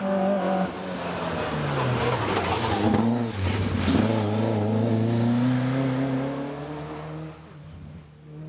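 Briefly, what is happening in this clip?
Rally car coming through the stage: the engine revs up and down several times on the approach, is loudest as the car passes.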